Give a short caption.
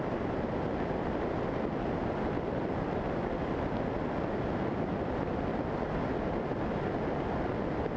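Steady rush of airflow over the onboard camera of a Skyshadow S800 FPV flying wing in flight, mixed with the drone of its electric pusher motor and propeller. It stays even throughout.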